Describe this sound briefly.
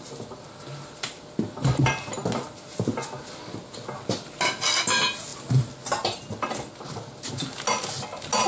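Irregular metal clanks, knocks and scrapes as a steel tire bar levers a new tire's bead over an alloy wheel rim on a manual tire changer.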